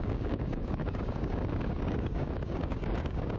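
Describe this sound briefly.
Steady wind noise rushing over the microphone of a moving motorcycle, a dense low rumble with no breaks.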